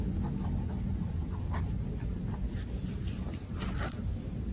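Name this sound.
fountain pen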